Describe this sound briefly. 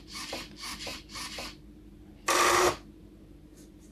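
Hands handling the light kit's thin wires and plastic plugs.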